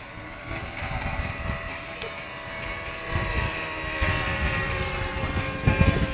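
Radio-controlled model airplane buzzing overhead, a steady high-pitched drone that drops slightly in pitch as it flies. A few low rumbles on the microphone come and go.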